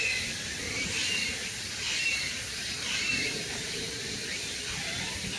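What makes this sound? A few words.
bird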